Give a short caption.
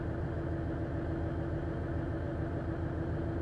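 KiHa 110 diesel railcar's DMF14HZA engine idling steadily while the railcar stands still, heard from inside the passenger cabin, with a steady hum.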